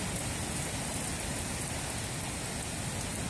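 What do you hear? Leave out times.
Thunderstorm: steady heavy rain hissing.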